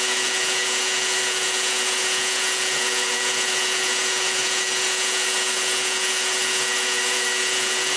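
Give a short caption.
High-speed spindle motor of a home-made CNC router running with a steady whine while a small end mill cuts a pocket into a wooden board. Fainter low tones switch on, change and stop at times as the machine's axes move.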